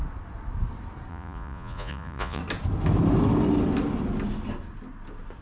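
Driver's cab door of a Škoda 03T Anitra tram being unlatched with a few sharp clicks, then opened with a loud rush about two and a half seconds in that fades over the next second, over the tram's steady low rumble.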